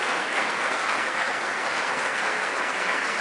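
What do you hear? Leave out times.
Large audience applauding steadily.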